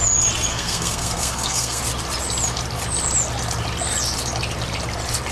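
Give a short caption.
Toothbrush scrubbing a brass cuckoo clock movement in a bowl of clock-cleaning solution: liquid sloshing, trickling and dripping as the works are dipped and brushed, with a steady low hum underneath and a few faint high chirps.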